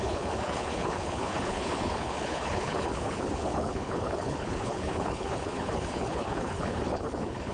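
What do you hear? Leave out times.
Express passenger train running at speed, heard from on board the coach: a steady rolling rumble of wheels on the rails, with wind buffeting the microphone.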